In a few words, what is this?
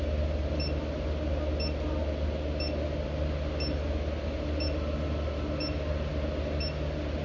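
scooter beeper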